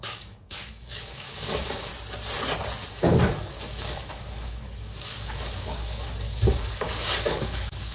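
A few light knocks, then one heavy thud a little under three and a half seconds in and a lighter thud about six and a half seconds in, over a low steady rumble.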